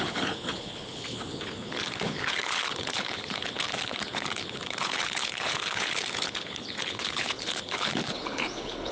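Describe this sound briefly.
Plastic ramen packets crinkling and tearing in repeated bursts as the noodles and soup powder go into a pot of boiling water on a portable gas stove, over a steady rushing hiss.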